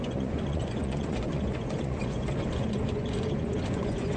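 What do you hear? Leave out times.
Suzuki Katana's engine running as the jeep drives over a rough track, heard from inside the cabin, with the body and fittings rattling and clattering over the bumps throughout.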